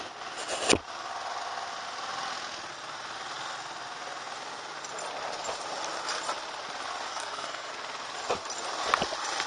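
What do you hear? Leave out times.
Quad bike engine running as it rides over rough grassy ground.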